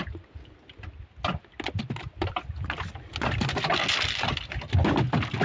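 Scattered knocks and rustles on a wooden outrigger boat as a hand line and float are worked over the side, with a louder rushing noise about four seconds in.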